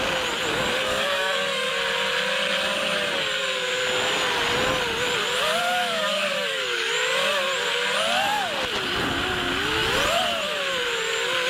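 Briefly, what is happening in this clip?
Brushless motors and propellers of a 250-size FPV racing quadcopter (Racerstar 2204 motors) whining in flight, heard from the drone's onboard camera.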